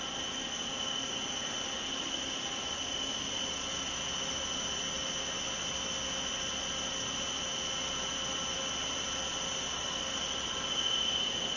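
Hardinge Conquest T42 CNC turning center running with a steady high-pitched whine, typical of its spindle drive turning at speed. Near the end the whine drops sharply in pitch as the spindle slows down.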